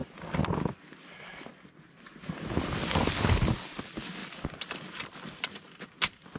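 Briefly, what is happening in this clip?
Large tent fabric rustling and swishing as it is pulled over and fastened to a metal pole frame, with boots crunching in snow and sharp clicks here and there.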